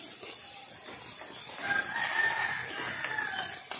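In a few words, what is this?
rooster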